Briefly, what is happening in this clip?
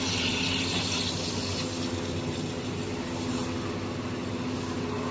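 Single-hole steam wand of a Cafelffe EM653-3C espresso machine hissing into a milk pitcher.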